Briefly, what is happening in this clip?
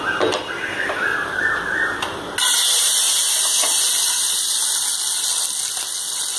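Cashew nuts frying in ghee in a pan.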